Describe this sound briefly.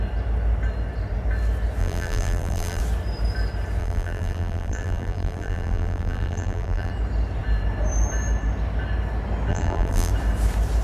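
Diesel freight train rumbling: a continuous low pulsing engine drone that grows gradually louder, with a thin steady high squeal above it.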